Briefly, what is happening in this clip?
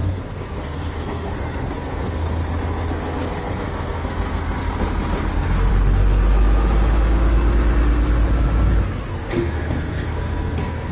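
Indonesian diesel multiple unit (KRDI) passing, its diesel engines giving a steady low rumble and its wheels clicking over rail joints.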